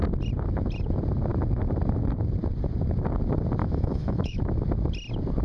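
Steady, loud wind rush on the microphone of a camera carried in paraglider flight. A few short, high chirps cut through it: two in the first second and two more near the end.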